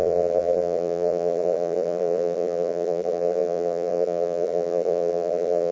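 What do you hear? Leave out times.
Steady, muffled rushing of a clear mountain stream's current, heard underwater.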